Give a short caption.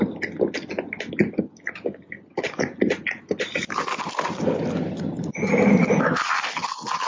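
Close-miked mouth eating sounds: biting, chewing and crunching candy, with wet lip smacks and clicks.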